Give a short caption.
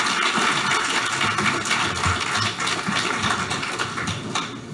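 Audience applauding in a large tent.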